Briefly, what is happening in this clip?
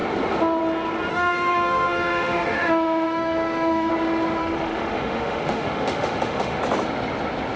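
Burlington Northern diesel locomotives rolling slowly past, their engines running steadily with wheels clicking over the rail joints.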